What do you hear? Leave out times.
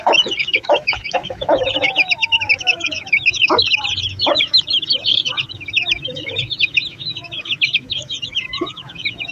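Aseel chicks peeping continuously in a dense, high-pitched chorus.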